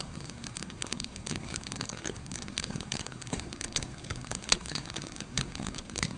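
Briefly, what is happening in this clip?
Wood fire burning: stacked logs crackling, with frequent sharp snaps over a steady low rush of flame.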